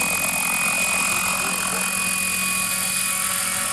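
Radio-controlled scale model Bell 212 helicopter in flight, its rotor and drive running with a steady hum and a high, steady tone over a rushing hiss.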